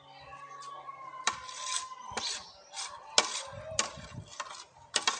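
Metal spoons clinking and scraping against rice trays while two people eat: a series of sharp clinks spaced irregularly, about a second apart.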